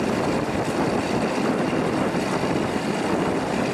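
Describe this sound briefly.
KhTZ T-150K tractor's diesel engine running steadily under load as it pulls a five-furrow moldboard plough through the soil, with wind on the microphone.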